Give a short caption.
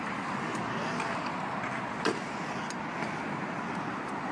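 Trick scooter wheels rolling over a concrete skatepark, a steady rolling hiss.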